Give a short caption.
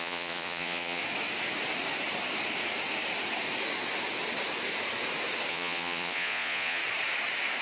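Whitewater rushing down a rock face in a fast stream, close to the microphone: a loud, steady whoosh of water.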